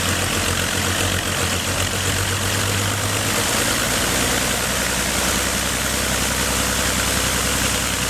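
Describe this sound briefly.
The twin six-cylinder inline de Havilland Gipsy engines of a Dragon Rapide biplane running on the ground, with a loud, steady engine and propeller drone.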